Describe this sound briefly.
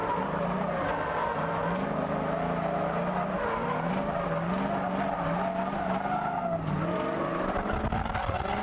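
Drift car engine revving hard, its pitch rising and falling again and again through the slides, with tyres squealing and skidding, heard from inside the car's cabin.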